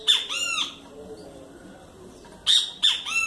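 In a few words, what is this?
mockingbird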